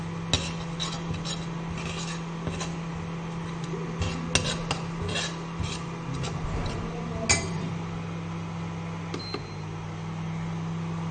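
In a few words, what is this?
ladle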